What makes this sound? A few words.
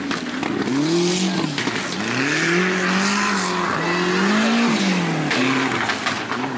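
buggy engine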